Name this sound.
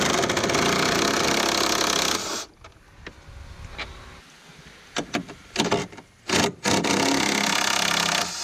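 impact driver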